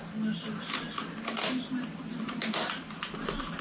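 Light scattered clicks and taps of plastic RC truck parts handled by hand as the wheels are fitted back onto the axles, with two sharper clicks about a second and a half and nearly three seconds in.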